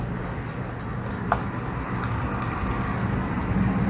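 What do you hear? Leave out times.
Battery-powered robot fish toys swimming in a plastic bowl of water: a faint steady hum with light clicking and patter.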